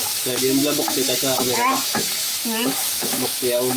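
Small crabs being stir-fried in a frying pan with a wooden spatula: shells clicking and scraping against the pan, with squeaky scrapes of the spatula, over a sizzle. A brief louder sizzle comes near the end.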